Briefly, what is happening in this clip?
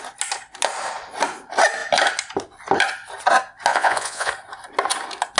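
A hand tool scraping and prying at the hard plastic of a Tesla Model 3 LED tail light housing, breaking the plastic welds that hold the main circuit board in place. Dense, irregular clicking, crackling and scraping of plastic, broken by a few short pauses.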